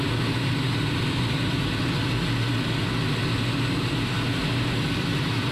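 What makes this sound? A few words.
jet engine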